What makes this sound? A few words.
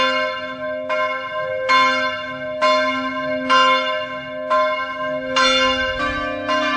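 bells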